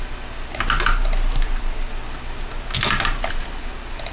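Typing on a computer keyboard: two short bursts of keystrokes, about a second in and again about three seconds in.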